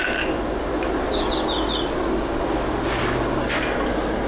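One last hammer blow on the stainless steel fork tines against the anvil, with a brief metallic ring, ending a run of forging strikes. After it the shop is quiet, with a few faint bird chirps and two faint brief noises later on.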